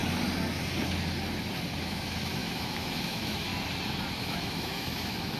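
Tractor diesel engine running steadily under load as a low hum, driving the PTO-powered trolley's axle that pushes the rig along with the tractor's own brakes locked.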